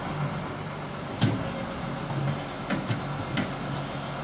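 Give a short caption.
Hyundai wheeled excavator's diesel engine running steadily while it digs sand.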